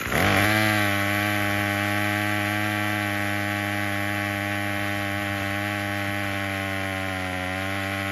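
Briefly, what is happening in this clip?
Craftsman 27cc two-stroke string trimmer engine pull-started.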